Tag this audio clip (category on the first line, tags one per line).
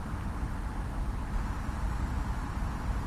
Soundscapes > Nature
nature
phenological-recording
alice-holt-forest
soundscape
field-recording